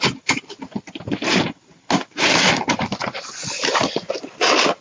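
Cardboard toy box and its plastic tray being handled: scraping and rustling with small clicks and taps as the contents are forced back into a tight box, with a longer scrape about two seconds in and another near the end.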